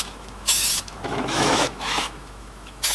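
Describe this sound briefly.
Aerosol spray can of etch primer hissing in about a dozen short bursts as a coat of primer goes onto a brake caliper.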